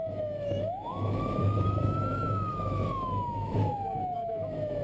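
A siren wailing in long cycles: its pitch slides slowly down, then jumps quickly back up about a second in and again near the end. A steady low engine hum and road noise sit underneath.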